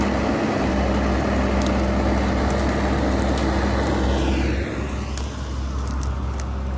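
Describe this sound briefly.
Usewood compact wheeled forestry harvester running, its engine and hydraulics working the crane and harvester head, with the engine loading up in deeper surges now and then.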